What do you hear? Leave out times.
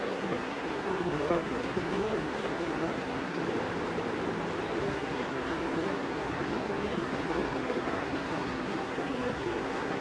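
River current flowing steadily over a shallow, rippled stretch of water: a continuous even rushing.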